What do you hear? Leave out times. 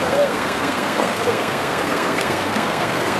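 Steady rain falling, an even hiss.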